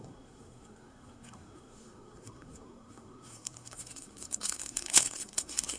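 Foil wrapper of a 2010 Donruss Elite Extra Edition baseball card pack being torn open and crinkled by hand. It starts faintly about three seconds in and gets loud near the end, with one sharp crackle.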